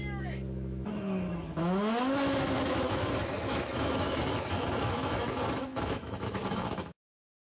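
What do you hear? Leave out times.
Audi quattro Group B rally car's engine idling.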